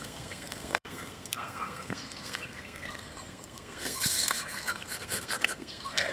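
Close-up eating sounds of a man biting into and chewing saucy pork fry held in his fingers: scattered wet mouth clicks, with a louder noisy burst about three and a half seconds in.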